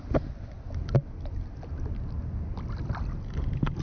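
Water lapping at the side of a boat hull, with wind on the microphone as a low rumble. A few light clicks and one sharp knock about a second in.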